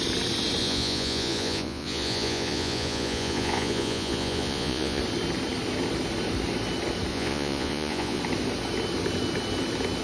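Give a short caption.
Dryer vent cleaning equipment running steadily: a motor drone with rushing air.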